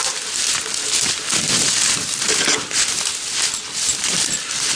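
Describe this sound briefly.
Feet running through dry leaf litter and brush.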